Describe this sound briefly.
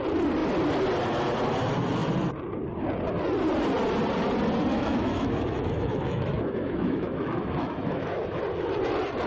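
F-22 Raptor's twin Pratt & Whitney F119 afterburning turbofans on a loud low pass, with a steady jet rush that sweeps in tone as the jet moves past.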